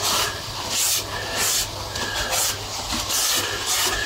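Paper towel rubbing over the greasy ridged plate of an electric griddle grill: a series of soft scrubbing strokes, about six in a few seconds, wiping off the cooking grease.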